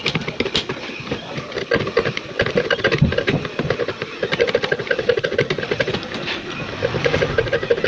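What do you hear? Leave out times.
Irregular scratching and small clicks of a tool scraping rust off the jumper wires on a CRT TV circuit board.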